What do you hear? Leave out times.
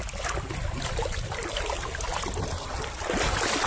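Pond water sloshing and swishing around a person wading waist-deep.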